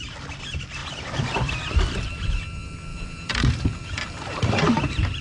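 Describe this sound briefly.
Knocks and thuds on a bass boat's deck and hull as the anglers move about and handle the landing net while playing a fish.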